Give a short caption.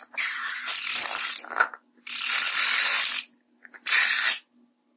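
Scissors cutting through a slime-filled rubber balloon.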